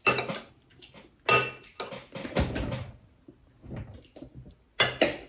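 Metal spoon clinking and scraping against ceramic plates and bowls during a meal, in separate sharp clinks: the loudest about a second in, with others near the start and a quick cluster about four and a half seconds in.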